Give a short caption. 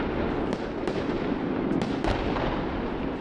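Fireworks display: aerial shells and comets bursting, about a dozen sharp bangs at uneven intervals over a continuous din.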